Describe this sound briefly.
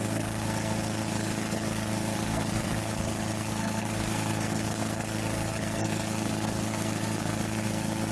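Gasoline push lawn mower's small engine running steadily at a constant speed, standing still on the grass and not cutting.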